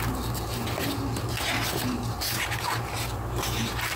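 Sheets of paper and cardstock being turned over by hand, giving several faint, brief rustles and slides, over a steady low hum.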